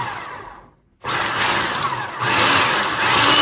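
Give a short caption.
Hamilton Beach food processor motor running with hard acorn pieces rattling in the bowl as the blade chops them into coarse meal.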